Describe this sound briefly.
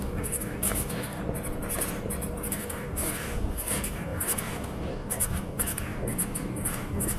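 Felt-tip marker writing on a sheet of paper: a continuous run of short scratching strokes as words are written out by hand, some strokes louder than others.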